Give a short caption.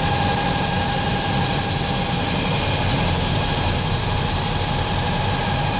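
Industrial woodworking sanding machine running: a steady rushing noise with a constant whine from its motors and spinning rollers.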